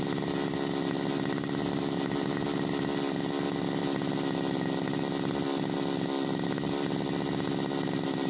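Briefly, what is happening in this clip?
Backpack brushcutter's 33cc two-stroke engine idling steadily, its speed unchanging throughout, as it warms up before cutting.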